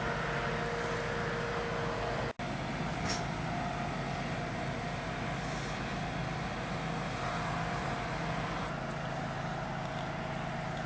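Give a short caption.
Fire brigade aerial platform truck's engine running steadily.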